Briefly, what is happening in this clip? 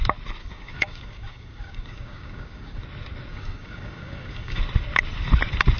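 Santa Cruz Nomad mk2 full-suspension mountain bike rattling and clattering as it rolls down a rough dirt and stone trail, heard from a chest-mounted camera: tyres crunching over loose ground with rapid clicks and knocks from the bike.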